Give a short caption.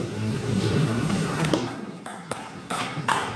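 Table tennis rally.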